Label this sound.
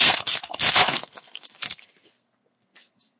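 card pack wrapper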